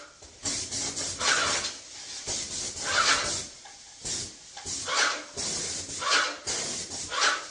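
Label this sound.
paint sprayer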